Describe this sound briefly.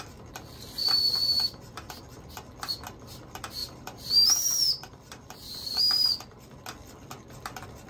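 Märklin 4117/8 live-steam toy engine running with its line-shaft drive models, a busy irregular ticking and clattering throughout.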